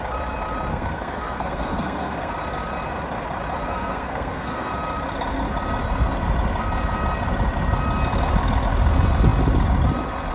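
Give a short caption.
Caterpillar 16G motor grader backing up.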